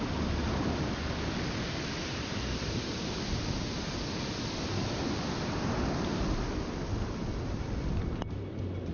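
Surf breaking and washing up a sandy beach, a steady rushing noise, with wind on the microphone. A single sharp click near the end.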